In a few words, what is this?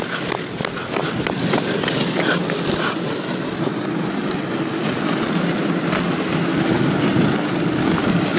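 footsteps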